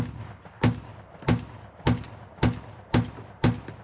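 Kalashnikov USA KS-12 semi-automatic 12-gauge shotgun fired eight times in rapid succession, about two shots a second, each shot with a short echo.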